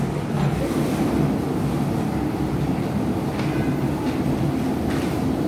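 Banknote counting machine running steadily as it feeds through a bundle of notes, a continuous low mechanical whir.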